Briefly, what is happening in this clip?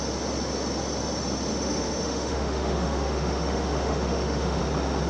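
Cabin and cockpit noise inside a C-130 Hercules-type turboprop in flight: a steady engine and propeller drone with air noise and a high thin whine.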